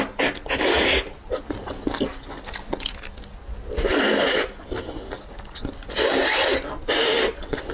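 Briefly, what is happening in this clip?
Close-up eating sounds of a person eating braised marrow bones: wet chewing and lip smacks with many small clicks.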